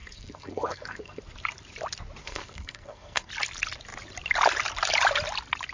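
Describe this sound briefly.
Water splashing and dribbling as hands wash and turn a boiled pig's head in a plastic basin of water.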